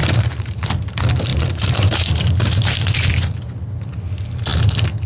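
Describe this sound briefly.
Plastic and foil trading-card packaging being torn open and crinkled by hand, in irregular bursts with short pauses and a few sharp rips.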